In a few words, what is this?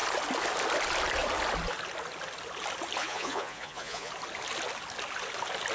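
waves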